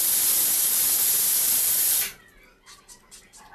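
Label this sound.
hiss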